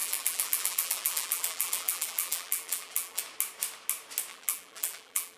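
Rubber-band-driven crank and gear mechanism of a Tim Bird flapping-wing ornithopter toy ticking rapidly, a click at each stop of the crank. The clicks slow from about seven a second to about four a second and fade out about five seconds in.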